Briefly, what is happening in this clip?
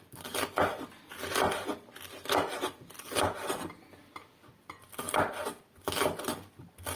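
Chef's knife chopping green and red peppers on a wooden cutting board.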